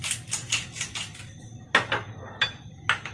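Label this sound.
pepper shaker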